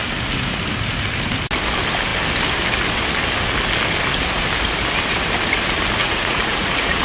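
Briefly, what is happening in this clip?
Steady rain falling, an even patter of drops.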